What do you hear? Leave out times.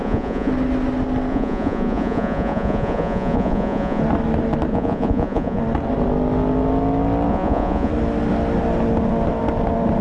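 Yamaha R1's inline-four engine running at a steady cruise, heard from the rider's seat with wind rushing past.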